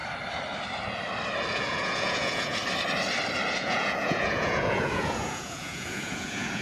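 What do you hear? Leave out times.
Gas turbine engine of a radio-controlled F-16 model jet flying fast passes: a loud, steady jet rush and whine that sweeps up and down in pitch as the jet comes past, several times over.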